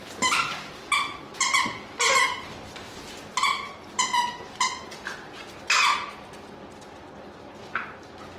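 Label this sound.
puppy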